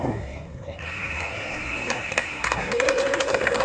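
Scoreboard buzzer sounding one steady high tone that starts abruptly about a second in and lasts about two and a half seconds, over players' voices. A long held shout rises in near the end.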